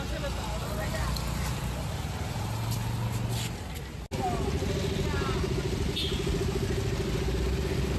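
A road vehicle's engine running with a steady low rumble, with faint voices over it. After a sudden cut about three and a half seconds in, a steady droning tone sits over the rumble.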